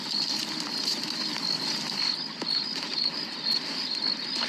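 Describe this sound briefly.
Bonfire crackling with many sharp pops, over a steady high-pitched chirping of night insects.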